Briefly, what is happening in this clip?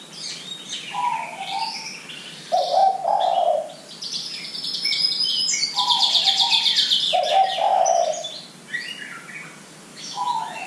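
Spotted dove (derkuku) cooing over and over: a short bent note.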